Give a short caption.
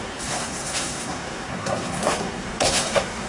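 Cardboard box and foam packing being handled as parts are lifted out: a few short bursts of rustling and knocks.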